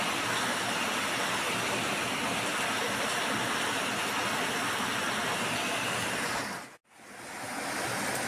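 Heavy rain pouring steadily, a dense even hiss. It drops out abruptly for a moment about six and a half seconds in, then comes back as before.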